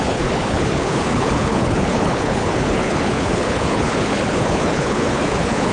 Casitas, Veracruz - Waves in the sea in the Gulf of Mexico
At 5m into the sea, close recording of the waves (at 1,5m from the water aprox).
Recorded on the beach of Casitas in the state of Veracruz, in front of the hotel Coco Loco.
Sound recording done during a residency at Casa Proal (San Rafael, Veracruz).
Recorded by an ORTF Setup Schoeps CCM4x2 in a Cinela Windscreen
Recorder Sound Devices 833
Sound Ref: MX-200203
GPS: 20.267035, -96.808354